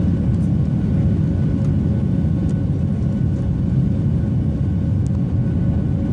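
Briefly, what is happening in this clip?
Steady low rumble and hum of a Boeing jetliner's engines and cabin, heard from a window seat over the wing while the airliner taxis on the ground.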